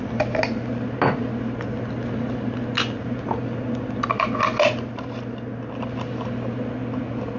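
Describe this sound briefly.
Glass jars and their metal lids being handled and set down on a hard surface: scattered sharp clinks and knocks.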